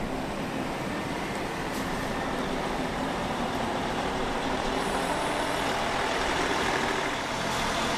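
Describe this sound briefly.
Large diesel vehicle running, a steady engine drone mixed with road noise.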